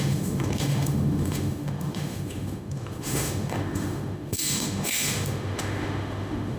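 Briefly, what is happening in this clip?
Close-up hand-eating sounds: wet chewing and mouth smacks on rice and beef curry, with fingers squishing and mixing rice on a steel plate. Many short sharp clicks.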